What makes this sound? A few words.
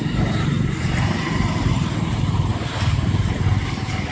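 vehicle engine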